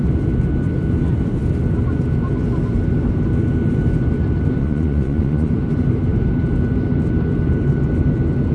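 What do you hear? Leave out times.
Steady cabin noise of a Boeing 737-800 climbing after takeoff, heard inside the cabin over the wing: a low, even rumble from its CFM56 engines and airflow, with a faint steady high whine.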